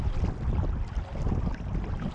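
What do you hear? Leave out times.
Wind buffeting the microphone in an uneven low rumble, over water swishing and lapping along the hull of a long canoe being paddled.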